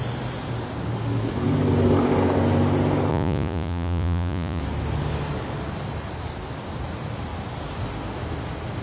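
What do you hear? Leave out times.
Road traffic: a steady low engine rumble.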